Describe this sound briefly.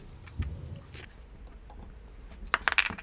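Small metallic clicks and clinks as a Phillips screwdriver takes tiny screws and a plate off a Saragosa 10000 spinning-reel handle knob.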